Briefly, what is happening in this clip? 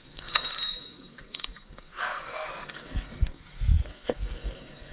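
Insects keep up a steady, high-pitched drone throughout. Several irregular louder bursts of rustling and knocking break in.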